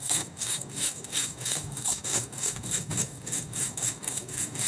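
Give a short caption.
Cordless drill-driver spinning out the three Phillips screws of a rusty vise's swivel-base end cap.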